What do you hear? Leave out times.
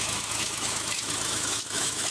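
Fiat 480 tractor's diesel engine running steadily as it drives two tubewell pumps through a long belt and shaft, mixed with the steady rush of water pouring from a 7-inch delivery pipe into a concrete tank. Frequent sharp ticks run through it.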